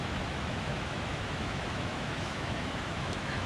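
Waterfall's steady rush of falling water, loud and even throughout.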